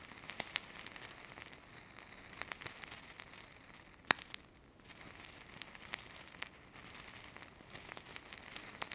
Sound effects > Objects / House appliances
Lighting insence burner charcoal
Lighting up the charcoal for an incense burner ceremony.
burner, burning, ceremony, charcoal, crackling, fire, insence, lighting